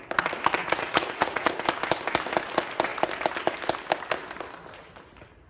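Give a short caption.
A grand piano's last chord dies away.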